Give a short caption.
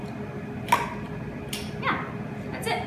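A few light knocks and clinks of kitchen ware as sliced nori roll pieces are set on a plate and a plastic container is handled.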